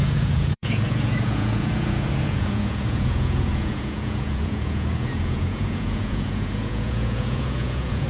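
Steady car engine and road noise heard from inside the cabin while driving. The sound drops out for a split second about a second in. A single sharp click comes near the end.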